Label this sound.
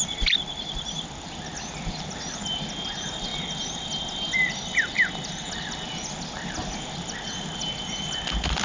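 birds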